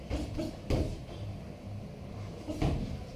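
Dull thuds of boxing sparring: gloved punches landing and feet moving on a hard floor, four sharp hits, the loudest about two and a half seconds in.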